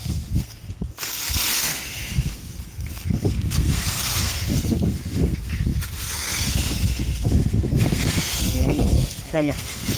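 A metal rake scraping and dragging through dry leaves and brush in repeated strokes, with the leaves rustling and crunching.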